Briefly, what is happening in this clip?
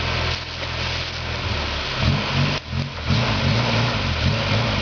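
Suzuki Samurai's four-cylinder engine working at low speed as the truck crawls up a steep rooty bank.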